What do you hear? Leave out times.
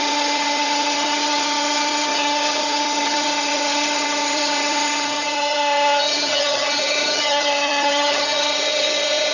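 Hydraulic pump of an Alpha 60-ton powder compacting press running with a steady whine.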